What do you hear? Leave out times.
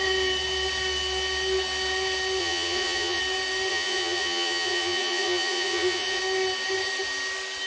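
Dremel rotary tool running at high speed as it carves wood, a steady high whine whose pitch dips briefly a few times as the bit takes load.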